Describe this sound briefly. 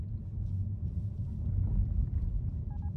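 Car cabin noise while driving: a steady low rumble of engine and tyres.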